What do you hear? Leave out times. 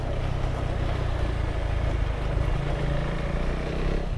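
KTM 390 Adventure's single-cylinder four-stroke engine running as the bike is ridden, its note shifting up and down with the throttle.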